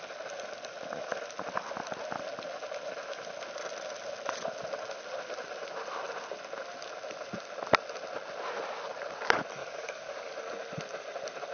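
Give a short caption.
Underwater ambience heard through a submerged camera.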